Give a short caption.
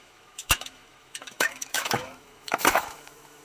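Car tyre rolling over aluminium soda cans and crushing them, with a run of sharp pops and crunches as the cans burst open, over a faint low engine hum.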